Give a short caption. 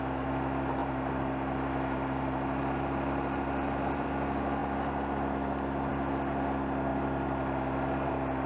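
2002 Polaris Sportsman 700 ATV's twin-cylinder four-stroke engine running as the quad is ridden.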